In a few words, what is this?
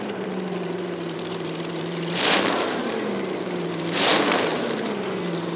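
dragster engine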